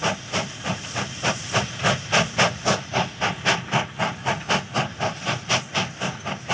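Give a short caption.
Steam locomotive chuffing, its exhaust beats quickening as it gathers speed until they blur into a steady rush.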